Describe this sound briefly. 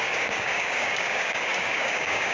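Heavy tropical rain falling on a river's surface: a steady hiss with many sharp drop impacts scattered throughout.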